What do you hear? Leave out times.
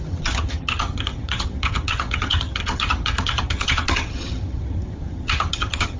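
Computer keyboard keys clicking as a command is typed, in quick runs of keystrokes broken by a couple of short pauses.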